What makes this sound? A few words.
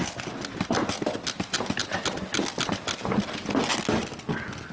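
airsoft gun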